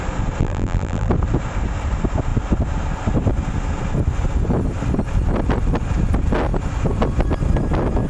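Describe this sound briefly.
Rear-loader garbage truck's engine and hydraulic bin lifter running as a large metal bin is tipped and emptied into the hopper, over a steady low rumble.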